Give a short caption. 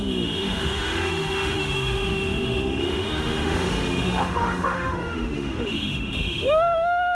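Several motorcycle engines running as the bikes ride past, their pitch rising and falling as each one passes.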